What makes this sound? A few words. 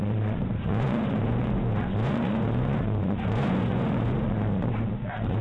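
car exhaust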